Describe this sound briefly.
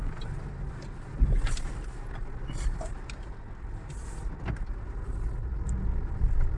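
Low rumble of engine and road noise inside a moving car's cabin, growing louder over the stretch.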